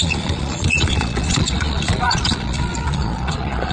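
A basketball bouncing on an outdoor hard court during play, a series of irregular thuds, with players' voices in the background.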